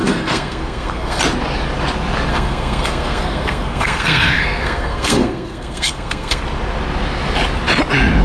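Semi truck's diesel engine idling as a steady low hum, with scattered clicks and knocks over it.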